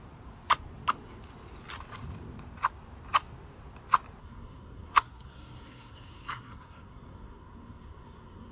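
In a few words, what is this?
clicks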